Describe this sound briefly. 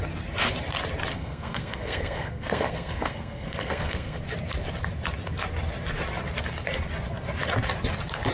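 Rustling and crinkling of a stiff embroidered fabric bag, layered with stabilizer and batting, being handled and worked as its corners are pushed out.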